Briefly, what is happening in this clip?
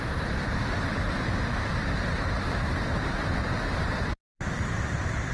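Putna waterfall rushing steadily down a rocky gorge, a constant even noise.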